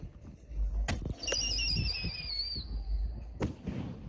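Whistling serpent salute shell firework: a sharp crack about a second in, then a warbling whistle that sinks slightly in pitch for about a second and a half, ending in a loud salute bang.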